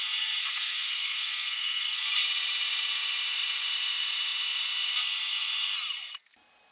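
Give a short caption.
Vertical milling machine with an end mill cutting a groove in an aluminium fixture plate, a steady high-pitched cutting sound.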